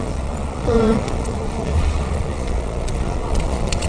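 Steady low rumble and hiss of background noise, with one short vocal sound about a second in and a few light clicks near the end.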